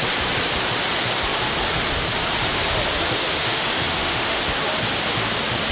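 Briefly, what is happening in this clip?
Waterfall's water rushing steadily, an even hiss with a low rumble beneath it.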